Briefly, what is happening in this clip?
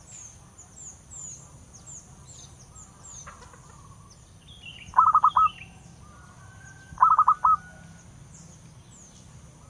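Zebra dove (perkutut) singing.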